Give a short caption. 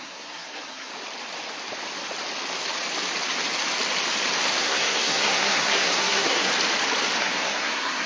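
Rushing water, a steady noisy flow from a stream swollen by heavy rain.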